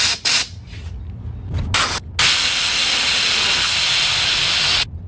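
Compressed shop air hissing through a Robinair venturi-type vacuum coolant filler as it pulls a vacuum on the cooling system. Three short spurts of hiss come first, then a loud, steady hiss that cuts off suddenly about five seconds in.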